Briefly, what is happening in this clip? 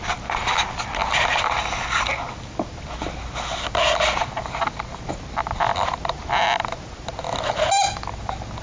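A dog chewing a squeaky rubber chicken toy.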